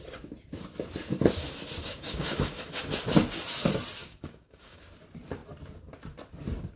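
Clear plastic bag around a blender pitcher crinkling and rustling as it is handled, on and off, loudest from about one and a half to four and a half seconds in.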